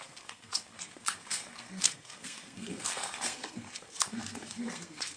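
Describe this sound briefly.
A young lamb suckling milk from a feeding bottle's teat: a faint, irregular run of quick wet clicks and smacks.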